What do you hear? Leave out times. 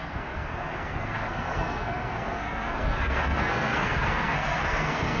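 Street traffic: a vehicle passing on the road.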